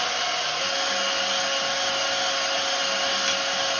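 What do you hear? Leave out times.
Bandsaw running and cutting through the steel of a forged W2 knife blank to trim its profile, a steady saw noise with the blade rasping through the metal. The sound changes abruptly several times.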